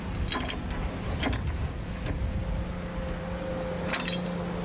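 A motor running steadily with a low hum and rumble, with a few short sharp clicks over it.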